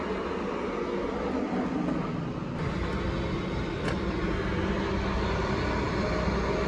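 Steady hum of road traffic from the city below, heard through an open window, with a faint click about four seconds in.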